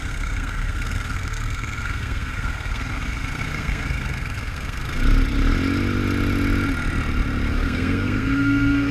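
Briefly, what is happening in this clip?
Quad bike (ATV) engine heard from on the machine.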